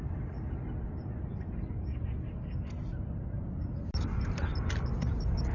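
Steady low outdoor background noise. About four seconds in it abruptly gets louder, and a run of light clicks and taps begins.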